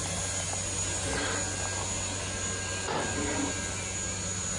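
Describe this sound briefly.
Steam locomotive Sierra Railway No. 3, a 4-6-0 ten-wheeler, standing under steam.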